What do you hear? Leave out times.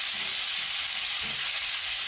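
Eggplant and garlic frying in oil in a hot wok: a steady sizzle as it is stirred, with a few knocks of the stirring utensil against the wok.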